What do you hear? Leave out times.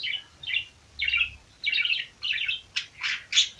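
Female budgerigar singing.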